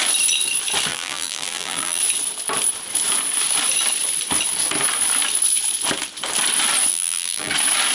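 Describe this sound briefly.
Many small metal gas cartridges clinking and clattering as they are swept and pushed across a wooden floor with long-handled tools.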